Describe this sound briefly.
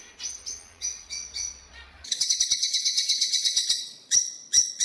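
Lovebirds calling: sharp, high-pitched chirps repeated in quick bouts, with a few longer runs of dense chatter.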